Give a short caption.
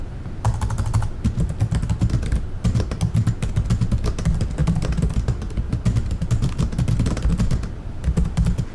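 Typing on a computer keyboard: a fast, continuous run of key clicks with a few short pauses.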